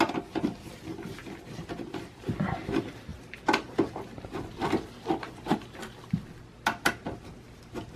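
Phillips screwdriver unscrewing the power-supply screws in the steel back panel of a Dell Inspiron 660s desktop: an irregular run of small metallic clicks and scrapes as the bit turns the screws out.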